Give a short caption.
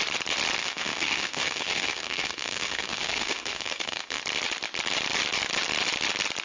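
Neon Nights 200-gram consumer firework fountain in its opening glitter phase, spraying crackling stars as a dense, continuous rapid crackle over a hiss.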